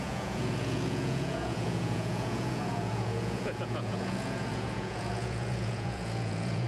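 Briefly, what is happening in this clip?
Massey Ferguson 1540 compact tractor engine running steadily while pulling an arena groomer over dirt, with indistinct voices in the background.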